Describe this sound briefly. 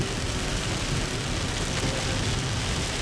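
Heavy rain pouring steadily on a car, heard from inside the vehicle.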